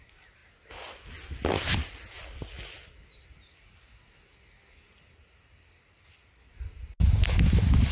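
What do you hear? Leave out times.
Irregular gusts of wind buffeting the microphone, with rustling, separated by near-silent stretches. No steady motor or propeller sound: the model's capacitor is not charged.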